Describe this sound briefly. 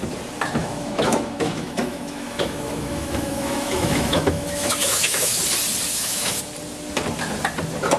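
A die-casting machine cycling.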